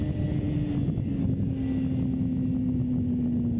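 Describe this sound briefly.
BMW S 1000 RR's inline-four engine running hard on track, heard close up from a camera mounted on the bike.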